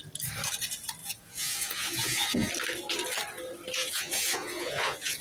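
German Shepherd chewing a piece of sugarcane: faint, irregular crunching and cracking.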